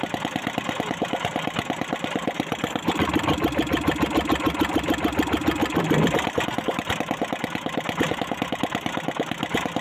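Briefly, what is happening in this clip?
Small boat engine idling steadily with a rapid, even putter.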